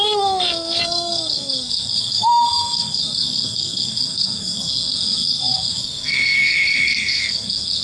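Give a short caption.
Night animal sounds.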